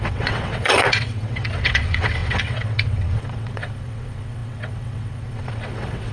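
Hand tools and small metal parts clicking and clinking during hand assembly, with one loud metallic clank about a second in.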